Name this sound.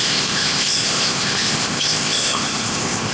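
animal call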